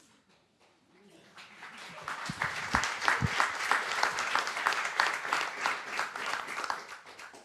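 An audience applauding. The clapping builds up after about a second, holds full for several seconds and dies away just before the end. A couple of low thumps come about three seconds in.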